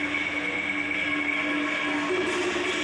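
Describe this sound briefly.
Cantonese opera stage ensemble playing loudly and without a break: gongs and cymbals clashing continuously under long held high notes.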